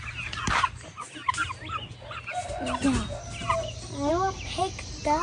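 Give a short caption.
Thai game chickens clucking.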